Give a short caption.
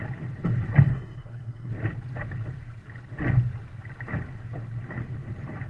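Water rushing and slapping against the hull of a Viper 640 sportboat sailing heeled through light chop, with frequent irregular splashes and knocks over a steady low rumble.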